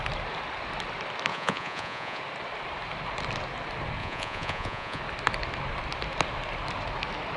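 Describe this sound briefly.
Light rain falling steadily on water and stones: an even hiss with scattered sharp drop ticks.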